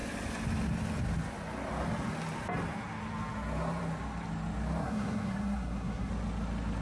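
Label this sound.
car engine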